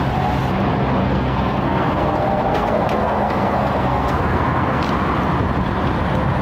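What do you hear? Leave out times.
Heavy crane truck's engine running steadily, powering the crane's hydraulics, over road traffic noise.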